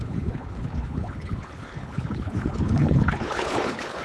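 Shallow river current rippling over a stony bed, with wind rumbling on the microphone; the water noise grows brighter and louder for about a second, some three seconds in.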